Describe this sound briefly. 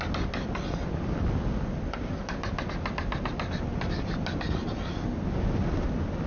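Chalk tapping and scratching on a blackboard as dashed vertical lines are drawn.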